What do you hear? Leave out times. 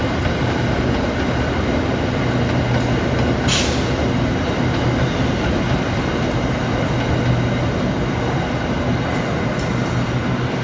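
Hitachi-built electric multiple-unit commuter train running along the tracks and pulling away toward the station.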